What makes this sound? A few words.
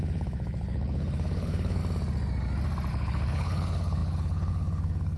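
motorcycle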